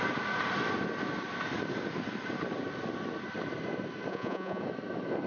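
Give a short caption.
Ambulance two-tone siren alternating between a high and a low note.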